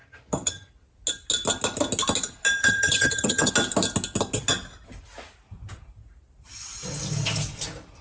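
Eggs being beaten with a metal fork in a small glass cup: a single tap, then a rapid clatter of the fork striking the glass for about three and a half seconds. Near the end a short, softer scraping rush.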